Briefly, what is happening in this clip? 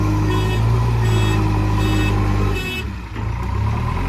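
JCB 3DX backhoe loader's diesel engine running and revving up and down under load as it digs and loads.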